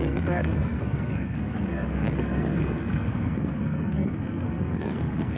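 Car cabin noise while driving slowly: a steady low rumble of engine and tyres heard from inside the car.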